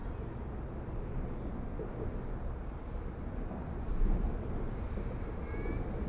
Standing beneath the freeway lanes, Sound from highway traffic, Traffic Sound, Sound from highway, Aircraft flying through, Birds singing, Binaural recordings, Zoom H4n+ Soundman OKM II
16 February, 16:27